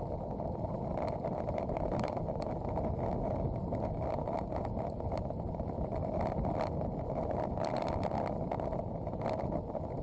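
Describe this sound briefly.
Steady, muffled rushing noise of a bicycle riding along a wet road, picked up by a handlebar-mounted camera: wind buffeting the microphone together with tyre noise on the wet tarmac.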